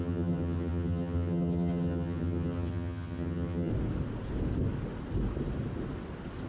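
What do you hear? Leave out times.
Steady rain falling on a surface.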